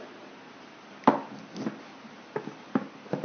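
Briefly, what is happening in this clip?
A cardboard earphone box being handled and turned over: a short rustle.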